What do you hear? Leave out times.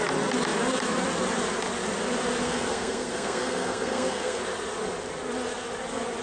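Honey bees from a wild colony in a hollow tree buzzing as they fly in and out of the cavity entrance. The buzzing slowly gets quieter.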